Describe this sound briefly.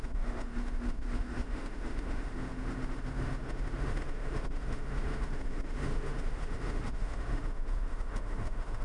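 A moving car's engine running under a steady loud rumble of road noise.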